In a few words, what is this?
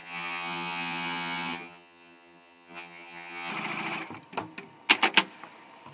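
sewing machine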